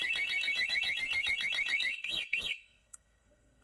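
Aftermarket motorcycle remote alarm's siren speaker sounding a loud, fast-warbling alarm tone, set off from its key-fob remote as the newly installed alarm is tested. About two seconds in the warble breaks off into two quick up-and-down chirps, and then the siren stops.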